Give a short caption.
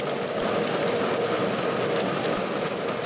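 Steady rain falling on a window and the ledge outside it, many separate drops ticking through a constant hiss.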